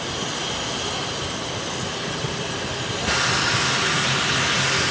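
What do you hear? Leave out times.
Furka HG 3/4 rack-and-adhesion steam locomotives letting off steam with a steady hiss.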